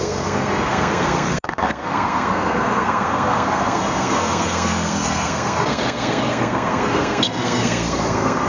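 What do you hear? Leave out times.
Steady road traffic noise with motorcycles riding past in a roadside motorbike lane.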